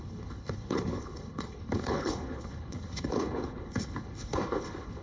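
Tennis rally on a hard court: a string of sharp racket strikes on the ball and ball bounces, the loudest hits about two and four and a half seconds in.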